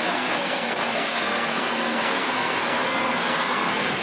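Super stock pulling tractor's turbocharged diesel engine running flat out under load as it drags the weight sled, a loud steady roar with a high whine over it.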